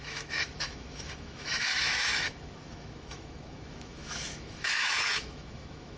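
Rusty steel wire parts of an old bird feeder handled with a gloved hand, rubbing and scraping against each other, with two louder scrapes about one and a half seconds in and about four and a half seconds in.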